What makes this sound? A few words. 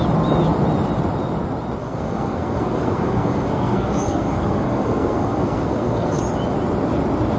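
bird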